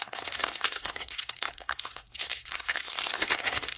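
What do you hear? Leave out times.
Trading-card pack wrapper being torn open and crinkled by hand.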